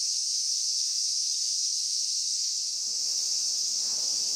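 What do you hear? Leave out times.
Cicadas buzzing in a steady, unbroken high-pitched drone.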